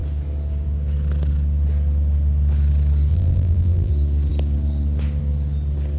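Tabby cat purring steadily while being stroked, a continuous low rumble that swells a little midway, with a few faint clicks.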